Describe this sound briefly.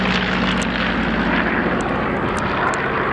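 Curtiss P-40F Warhawk's Packard Merlin V12 engine running hard in a display pass.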